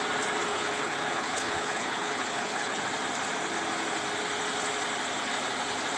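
Fire department aerial ladder truck's diesel engine idling: a steady running noise with a faint hum.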